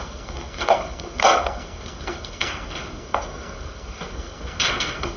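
Sharp clicks and knocks of hard plastic and metal parts being handled as a moped's speedometer housing is put back together by hand, the two loudest about a second and a second in, then a few lighter taps.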